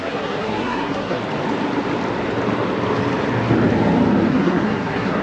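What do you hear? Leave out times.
Steady rushing of water and wind around a bridge.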